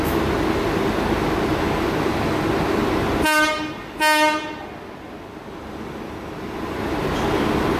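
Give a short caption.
A heritage Sydney S-set double-deck electric train sounding its horn as it pulls into the platform.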